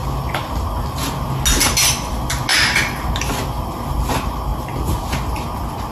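A spoon and a small bowl clinking and knocking against the cookware a few times, the sharpest knock about two and a half seconds in, over a low steady background.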